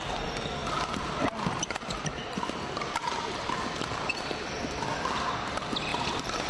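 Pickleball paddles hitting a hard plastic ball: a few sharp pops during a rally, the strongest right at the start and just before one and a half seconds in, over the steady din of other games in a large hall.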